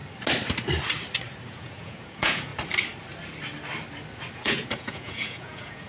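A bolo knife striking a husked mature coconut to crack the shell open, three sharp blows about two seconds apart, each followed by a few lighter knocks.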